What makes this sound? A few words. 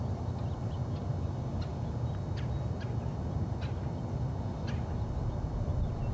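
birds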